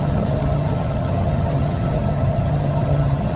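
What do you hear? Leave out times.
Wildcat Express gondola summit station running with a steady low mechanical hum as a cabin moves slowly through the station.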